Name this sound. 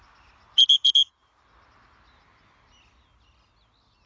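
whistle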